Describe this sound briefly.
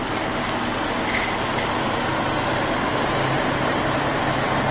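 Steady background hum and hiss.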